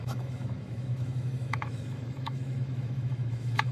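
Steady low hum of a running engine, with a few sharp metal clicks as the steel engine plate and housing are handled.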